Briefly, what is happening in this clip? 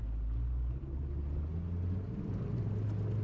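Boat's outboard motor running under way, with a low wind rumble on the microphone.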